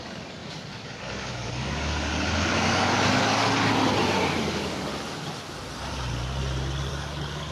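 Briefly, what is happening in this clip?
Road traffic of cargo trucks passing, engines running.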